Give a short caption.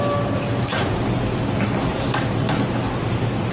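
Mouth sounds of a man chewing bread.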